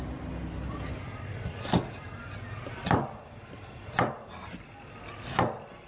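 Cleaver chopping on a round wooden chopping block: four sharp chops about a second apart, starting about one and a half seconds in.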